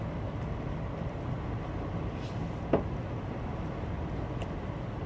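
Steady low background rumble of a bookstore's room tone, with a few faint clicks and one slightly louder knock about two and a half seconds in.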